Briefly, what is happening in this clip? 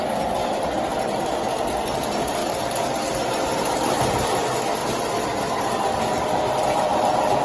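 Several O-gauge model trains running at once on three-rail track, a steady mix of wheels rolling and electric motors humming.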